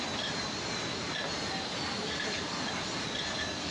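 A cloth being rubbed by hand over a boat's painted hull to clean off polish: faint short swishes about once a second over a steady background hiss with a faint high steady tone.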